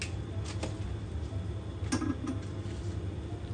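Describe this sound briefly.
Kitchen prep work: irregular sharp clicks and knocks of utensils against a board and dishes over a steady low hum.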